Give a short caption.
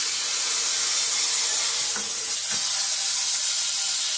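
Compressed-air venturi of an AirLift coolant vacuum-fill tool hissing as it pulls a vacuum on the cooling system to draw out trapped air. A short blast comes first.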